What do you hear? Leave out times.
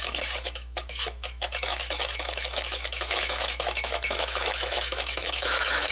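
Wire balloon whisk beating dalgona coffee mixture by hand in a stainless steel bowl, with rapid, steady strokes clattering against the metal. The mixture of sugar, coffee and water is being whipped into foam and has started to turn heavy.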